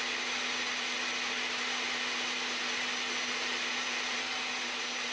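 Countertop blender motor running at a steady pitch, churning a thin batter of eggs, water, oil and coconut flour. Near the end it is switched off and the motor note falls away as it spins down.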